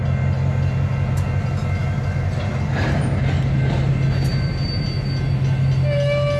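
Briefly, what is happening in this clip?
Diesel-electric freight locomotive rolling slowly past, its engine running with a steady low drone, and scattered clicks from the wheels on the rail.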